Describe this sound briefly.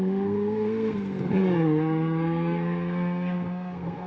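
Opel Kadett GSi rally car's four-cylinder engine revving hard, its pitch climbing and dropping again and again as the car is driven across a grassy field.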